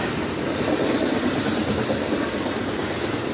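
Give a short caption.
Railway tank cars of a freight train rolling past: a steady rumble of steel wheels on rail.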